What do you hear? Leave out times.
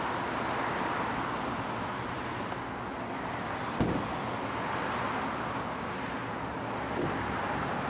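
Steady city street traffic noise.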